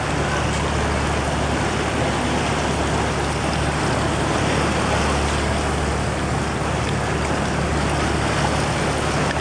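Tour boat under way: a steady low engine drone under the rush and splash of choppy water along the hull, with some wind on the microphone.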